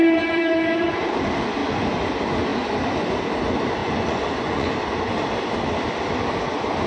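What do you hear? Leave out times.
Indian Railways passenger train rolling past on the rails with a steady rumble of coaches.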